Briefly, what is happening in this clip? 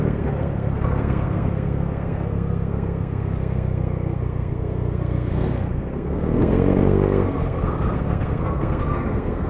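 Yamaha Mio i 125 scooter's single-cylinder engine running while riding, its pitch rising and falling several times as the throttle is opened and eased off.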